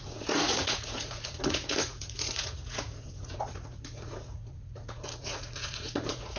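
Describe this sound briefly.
A small brown paper mailer package being worked open by hand, with irregular ripping and crinkling of the packaging as it resists opening. The rips come in scattered bursts.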